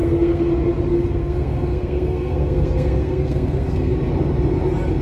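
Delhi Metro train running on an elevated track, heard from inside the carriage: a steady low rumble with a steady hum over it.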